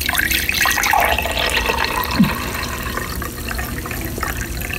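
Water poured in a thin stream into a dimpled glass beer mug, a faint steady splashing as the mug fills, with one short low glug about halfway through.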